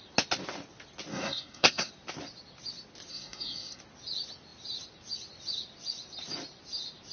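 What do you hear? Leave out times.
Hands pressing and adding gritty potting soil around a plant stem in a pot.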